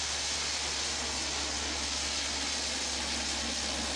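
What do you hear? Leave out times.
Saab 340's twin turboprop engines and propellers running as the aircraft taxis, a steady drone with a low hum.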